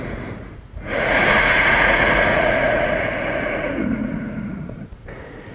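A man's big audible breath: a long, noisy breath out that starts suddenly about a second in and slowly fades away over about four seconds.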